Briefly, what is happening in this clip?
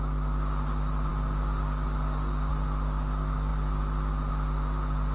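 Steady faint hiss with a low electrical hum: the background noise floor of the recording, with no other sound.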